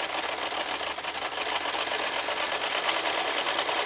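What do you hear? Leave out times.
Toyota 5001 electric sewing machine running at a steady speed, stitching through thick denim seams.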